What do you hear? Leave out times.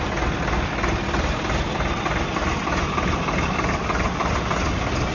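Tractor diesel engine running with a rapid, even firing beat.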